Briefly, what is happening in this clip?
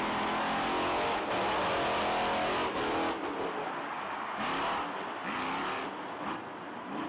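Bigfoot #4 monster truck's engine revving loudly, its pitch climbing and dropping again and again as it is driven hard across the arena.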